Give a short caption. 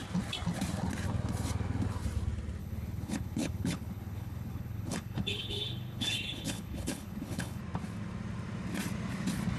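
Knife chopping onions on a metal plate: sharp, irregular clicks of the blade striking the metal, coming in runs.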